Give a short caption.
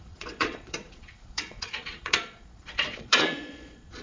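Small metal clicks and scrapes of a rear drum brake's self-adjuster spring and hardware being worked back into place by hand.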